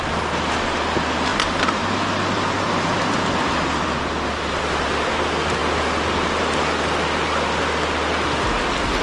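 The Cispus River rushing steadily, a constant even roar of fast water running over its rocky bed.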